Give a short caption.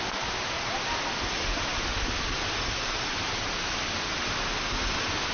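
Waterfall rushing steadily: a dense, even wash of falling water with no letup.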